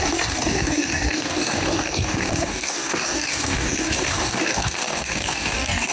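Steady rush of water: an even, fairly loud hiss with small irregular patters throughout.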